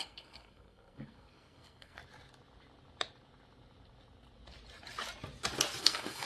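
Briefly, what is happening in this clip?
Small plastic Lego pieces being handled and pressed together: scattered light clicks and rattles.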